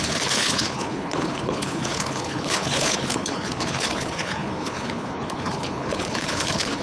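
Thin clear plastic takeaway food bags crinkling and rustling as they are handled, in short spells with small sharp crackles.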